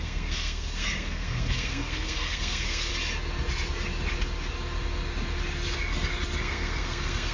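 Coin-operated car-wash vacuum running, its nozzle sucking at a car seat, with a steady hum and a tone that rises slightly and holds from about one and a half seconds in, plus patches of hissing suction around a half and two and a half seconds in. The popcorn on the seat is too big to go in the vacuum.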